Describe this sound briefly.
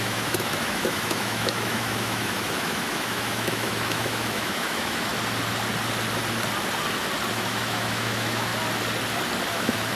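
Steady rush of water from a small garden waterfall spilling over rocks into a pond.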